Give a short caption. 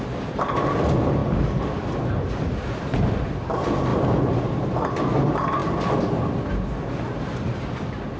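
Bowling alley din: balls rolling down the lanes in a continuous rumble.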